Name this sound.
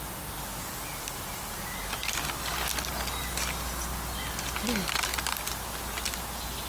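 rustling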